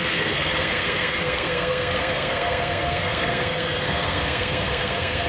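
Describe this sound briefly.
Bulleid West Country class steam locomotive 34092 City of Wells rolling slowly past at a platform, with the steady rumble of its wheels and running gear and no distinct exhaust beats.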